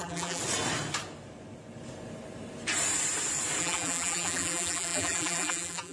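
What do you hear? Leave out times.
Automatic wire mesh welding machine running, a steady mechanical clatter with air hiss.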